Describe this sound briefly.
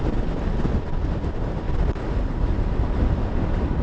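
Steady low rumble of wind and road noise from riding a Yamaha Aerox 155 scooter.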